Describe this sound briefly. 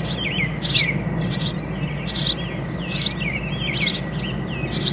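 Small songbird chirping repeatedly with short, sharp chirps.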